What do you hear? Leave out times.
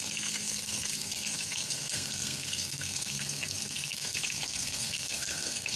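Flour-coated chicken legs deep-frying in hot oil: a steady sizzle full of small crackles and pops.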